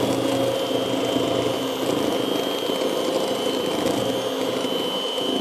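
Aurora electric hand mixer running steadily, its beaters whisking cake batter of eggs, sugar and flour in a plastic bowl, with a constant high-pitched motor whine.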